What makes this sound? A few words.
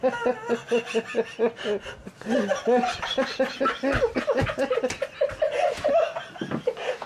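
laughter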